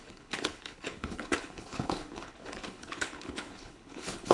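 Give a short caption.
Cardboard retail packaging being handled and opened: rustling, scraping and soft knocks of card against card and hands.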